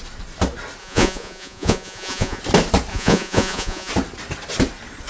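Boxing gloves smacking against punch pads in an irregular flurry of sharp slaps, about a dozen, with the hardest hits near the middle.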